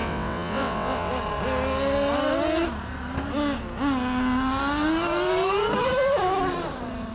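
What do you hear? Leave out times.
Small two-stroke nitro engines of Traxxas T-Maxx and S-Maxx RC trucks, revving up and down as the trucks drive. The pitch climbs and drops again and again.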